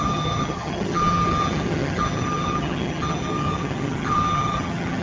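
Boom lift's motion alarm beeping about once a second, each beep a steady high tone about half a second long, sounding while the lift is moving. A steady low rumble runs underneath.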